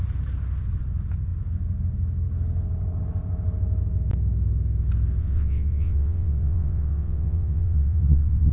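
A steady low rumble with a motor-like hum, unchanging in level, with a few faint clicks.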